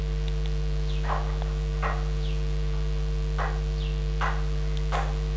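Steady electrical mains hum on the recording, with a series of short, quick chirps that fall in pitch, about one to two a second.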